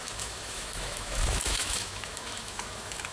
Sound effects > Animals
20250905 18h36 Gergueil - Birdfeeder A-B 1m DJI3
Subject : A A-B 1m wide recording of a bird-feeder in Gergueil. Mics were both about 1m away from feeder but up a tree where the birds hang out. Date YMD : 2025 September 05 around 18h36 Location : Gergueil 21410 Cote d'or France Hardware : DJI mic 3 A-B configuration, internal recording original. Weather : Little wind, some clouds nice temp but on the cold side. Processing : Synced trimmed and normalised in Audacity. Notes : They're eating sunflower seeds :) Tips : ITD stereo, not suited for speaker audio.
Cote-dor, 21410, flaps, MIC-3, picking, A-B, France, ITD